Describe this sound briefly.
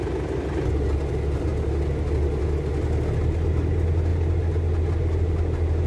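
Moving car's engine and road noise heard inside the cabin.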